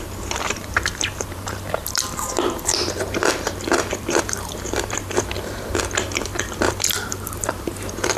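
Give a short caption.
Close-up eating sounds: crunching bites and chewing of cucumber, a scatter of sharp wet clicks and crackles coming in irregular clusters.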